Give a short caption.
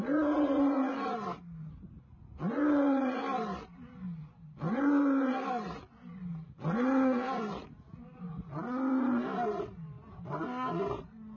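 Lion roaring in a full bout.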